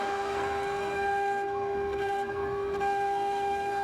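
CNC wood router's spindle running with a steady, loud high whine while its bit engraves into a wooden board, with a rough cutting noise under the tone.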